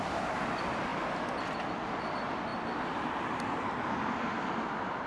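Steady rushing noise of road traffic: car engines and tyres on the road.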